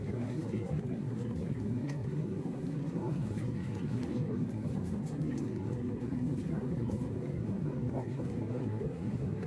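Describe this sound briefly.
Airliner cabin noise in cruise: a steady, loud low rumble of engines and rushing air, with a thin steady hum running through it.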